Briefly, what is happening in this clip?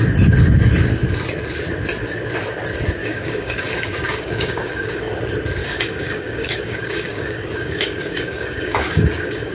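Grooming shears snipping through a standard poodle's dense coat in quick, irregular runs of crisp snips.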